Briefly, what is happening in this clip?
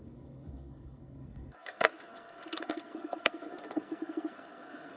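Leatherworking at a bench: scattered sharp clicks and taps of tools and hardware, with soft rustling as leather is handled.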